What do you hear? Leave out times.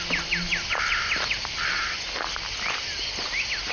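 Woodland ambience.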